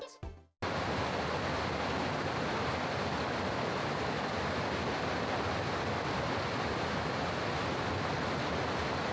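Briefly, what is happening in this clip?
Mountain stream rushing steadily over rocks and small cascades.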